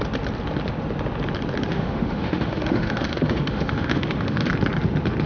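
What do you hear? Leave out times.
Wind and road noise from riding a bicycle through city streets, heard on an action camera's microphone: a steady rumble and rush.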